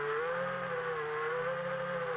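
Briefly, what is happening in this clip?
Homebuilt FPV quadcopter's four T-Motor Velox 2306 2400 kV brushless motors whining in flight, the pitch rising and falling with the throttle.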